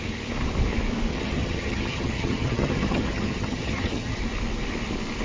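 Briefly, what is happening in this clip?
Mountain bike riding over a dirt singletrack trail: tyres rolling on dirt and wind on the microphone.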